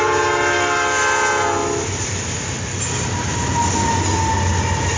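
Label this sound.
freight train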